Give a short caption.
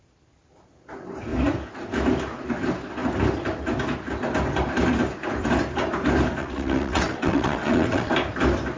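Front-loading washing machine drum turning during a wash cycle, wet laundry and water sloshing and tumbling in a steady pulsing rhythm.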